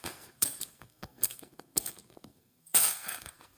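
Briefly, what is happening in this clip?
Loose 50p coins clinking and clattering as they are handled and set down, a run of sharp metallic clicks.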